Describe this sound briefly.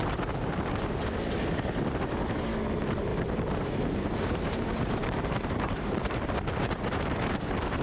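Polaris RZR side-by-side on the move off-road: steady vehicle noise under heavy wind buffeting on the microphone, with no change in pace.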